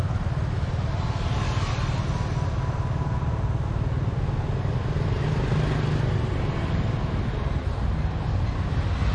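Steady low rumble of wind, engine and road noise heard from an open vehicle riding along a town street, with a higher hiss swelling a few times as other traffic goes by.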